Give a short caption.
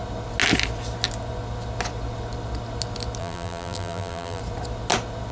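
Small chrome water valve being taken apart by hand, its metal handle, nut and washer clicking and clinking, about a dozen sharp taps scattered irregularly over a steady low hum.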